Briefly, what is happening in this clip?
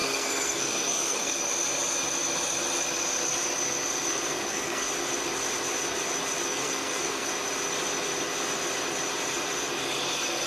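Brake drum turning on a brake lathe while a cutting bit skims its inner braking surface: a steady cutting noise with a high, even whine.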